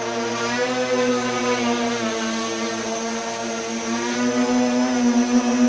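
Tricopter's electric motors and propellers running in a hover while carrying a suspended RC glider on a line. A steady buzz whose pitch wavers slightly as the motors adjust.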